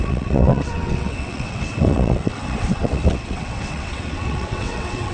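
Strong wind buffeting the microphone in irregular gusts, with a steady high-pitched whine running underneath.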